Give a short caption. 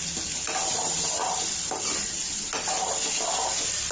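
Boiled baby potatoes stirred with a metal spoon in hot oil in a metal kadai: a steady sizzle, with irregular clicks and scrapes of the spoon against the pan.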